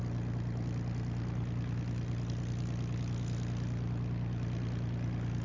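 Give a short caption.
Propeller aircraft engine running at a steady, even speed.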